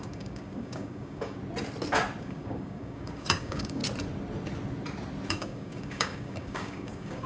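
Light clicks and taps of utensils against dishes, scattered a second or two apart as ladyfingers are dipped and layered.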